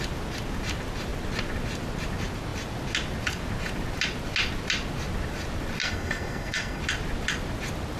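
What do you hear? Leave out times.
Kitchen knife chopping a carrot on a plastic cutting board.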